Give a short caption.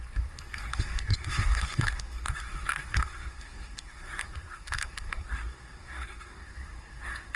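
Alpine skis (Head) sliding and turning through deep powder snow: bursts of swishing hiss with each turn, mixed with many sharp clicks and knocks and a low rumble, quieter stretches between turns.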